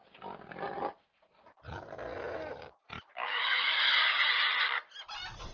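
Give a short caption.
Domestic pig grunting: a quick run of short grunts.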